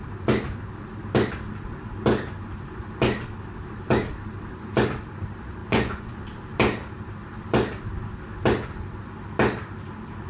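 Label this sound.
jump rope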